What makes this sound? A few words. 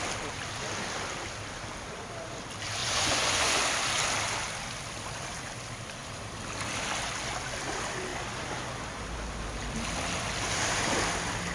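waves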